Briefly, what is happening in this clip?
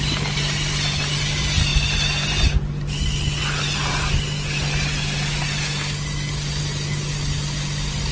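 Electric motors and plastic gear trains of a remote-controlled Lego Technic 42030 Volvo L350F wheel loader whirring steadily as it drives and works its bucket, with brief pauses where the motors stop.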